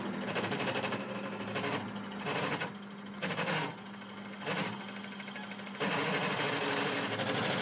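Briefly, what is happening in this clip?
Power tool working on a steel crankshaft, running loudly in stretches with a high steady whine.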